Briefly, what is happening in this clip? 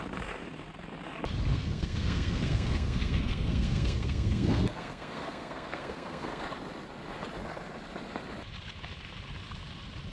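Wind buffeting the microphone of a pole-mounted action camera while skiing downhill, over the hiss of skis sliding on snow.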